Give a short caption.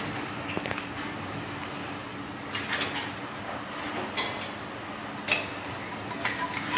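A small saucepan of water at the boil with a block of instant noodles cooking in it over a gas burner: a steady low bubbling hiss, with a few scattered light clicks and clinks.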